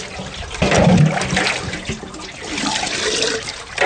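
Water running steadily in a continuous rush, with a brief louder bump about a second in.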